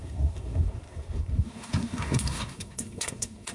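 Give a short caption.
A butane torch lighter hisses briefly as it lights the wood stove.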